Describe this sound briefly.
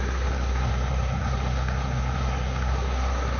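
Yellow dual-fuel portable generator's small engine running steadily at constant speed, heard up close inside its insulated wooden shed.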